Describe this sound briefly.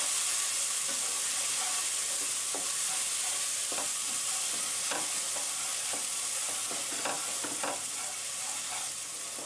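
Spice masala of onion, garlic, ginger and tomato paste with ground spices sizzling in oil in a nonstick frying pan, stirred and scraped with a spatula in short knocks over a steady sizzle.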